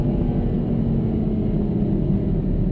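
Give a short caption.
Lamborghini Gallardo's V10 engine, heard from inside the cabin, driven hard on a track: it climbs in pitch under full acceleration and falls back as the driver shifts or lifts, several times over.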